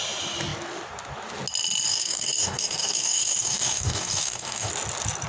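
Dried popcorn kernels rattling as they are poured from a cut plastic bag: a dense run of small hard clicks that starts about one and a half seconds in and thins out near the end, with the bag crinkling.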